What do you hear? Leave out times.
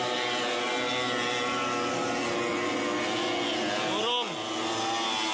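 Racing boats' 30 hp three-cylinder outboard engines running flat out, a loud, steady drone of several engines whose pitches waver against each other.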